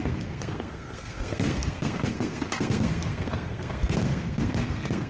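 Aerial firework shells bursting overhead, a string of sharp bangs at uneven intervals over a continuous low rumble, coming thicker and faster through the second half.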